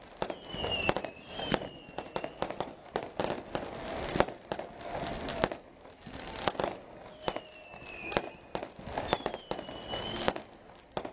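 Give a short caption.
Aerial fireworks display: a continuous run of bangs and crackles.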